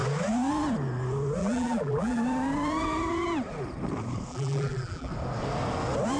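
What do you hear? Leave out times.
FPV freestyle quadcopter's brushless motors (T-Motor F60 Pro II, 2500kv) and five-inch props whining as the throttle is punched and chopped.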